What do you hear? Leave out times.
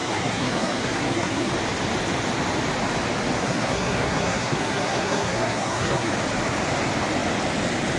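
Steady rushing of a mountain waterfall and its stream of falling and flowing water.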